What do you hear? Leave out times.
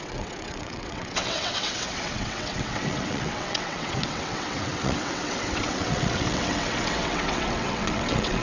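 Wind and tyre noise from a bicycle ride on a town street.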